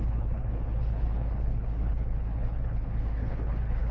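A BharatBenz lorry's diesel engine and tyres while driving on the road: a steady, loud low drone that holds unchanged.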